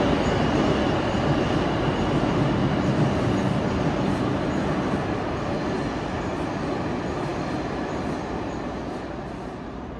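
New York City subway train running through the station, loud at first and then fading steadily over the second half as it moves away.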